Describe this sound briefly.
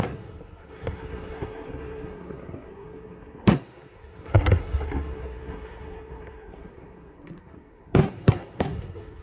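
Aerial firework shells bursting in the sky.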